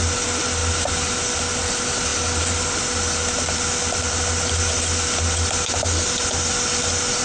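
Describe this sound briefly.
Boning knife and raw beef worked on a plastic cutting board: scattered light clicks and taps as the blade and meat meet the board while sinew is trimmed off, over a steady hum.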